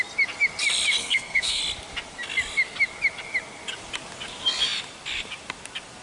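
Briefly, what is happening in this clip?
Osprey calling.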